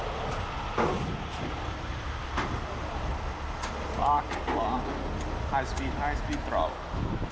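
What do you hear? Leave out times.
Heavy diesel trucks running with a steady low rumble, mixed with wind on the microphone.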